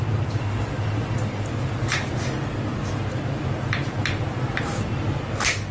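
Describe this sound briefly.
Kitchen knife cutting a green bell pepper on a wooden cutting board.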